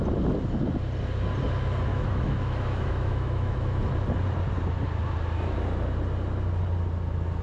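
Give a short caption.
Small Honda scooter's engine running under the rider.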